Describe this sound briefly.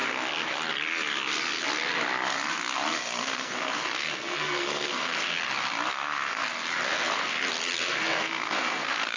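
Motocross dirt bike engines racing on a track, revving hard and shifting so that the pitch repeatedly rises and falls as bikes pass.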